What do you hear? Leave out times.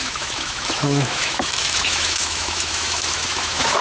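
Dry twigs and brush crackling and snapping underfoot as someone pushes through undergrowth.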